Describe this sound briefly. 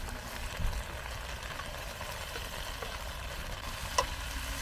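Tri-tip steaks sizzling in a cast-iron skillet over a campfire: a steady frying hiss.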